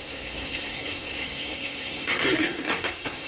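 Chopped onions sizzling as they fry in oil in an aluminium pot, a steady hiss. About two seconds in, a short burst of clattering knocks and scrapes as a wooden spoon stirs in the pot.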